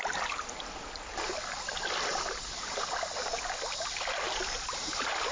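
Water splashing and swishing as legs wade through a shallow creek, in irregular pulses every second or two.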